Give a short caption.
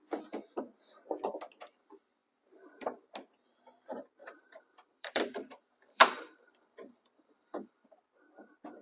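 Irregular clicks and knocks of hand tools on a plastic push-in Christmas-tree retainer clip in a pickup bedliner.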